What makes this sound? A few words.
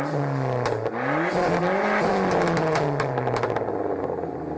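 car exhaust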